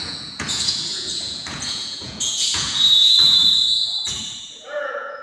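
A basketball game on a hardwood court: the ball thuds on the floor several times while sneakers squeak, with the loudest, longest squeak about three seconds in.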